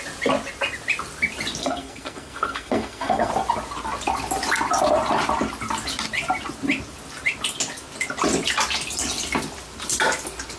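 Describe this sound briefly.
Call ducklings paddling and dabbling in a shallow plastic tub of water: irregular small splashes and drips.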